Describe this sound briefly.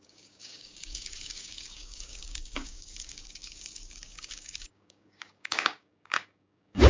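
Fingernails clicking and tapping on a plastic compartment case of sequins and glitter, with two longer spells of rattling, sprinkling hiss as sequins and glitter are poured out onto a glass baking dish.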